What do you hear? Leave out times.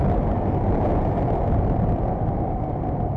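An off-road vehicle's engine running hard along a dirt trail, with wind rushing over the microphone.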